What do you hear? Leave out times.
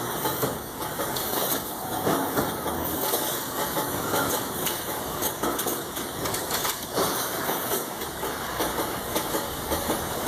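Loud, steady factory machinery noise from a robotic resistance-welding cell for wire mesh, with a few sudden sharp knocks.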